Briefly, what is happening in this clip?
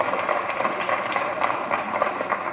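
Audience applauding.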